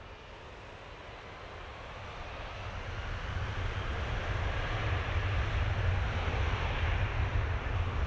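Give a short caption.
Airbus A330-200's Pratt & Whitney PW4000 turbofans running at low taxi power.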